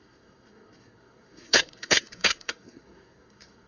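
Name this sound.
airsoft pistol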